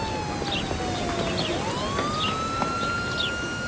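Emergency-vehicle siren wailing: its pitch slides slowly down, then about halfway through swings back up and holds high. Short high chirps repeat about once a second over a steady low background hum.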